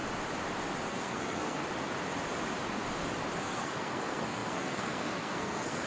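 Steady rushing of a flowing river, cutting in abruptly just after the start and cutting off shortly before the end, with faint high-pitched trills coming and going above it.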